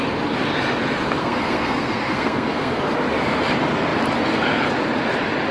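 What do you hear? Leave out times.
Steady city street traffic noise, an even rumble of passing vehicles with no single event standing out.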